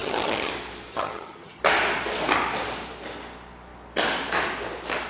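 Feet stamping and landing on a wooden floor during kung fu footwork: an irregular run of sharp thuds, each fading away with a short echo, with a lull about halfway through.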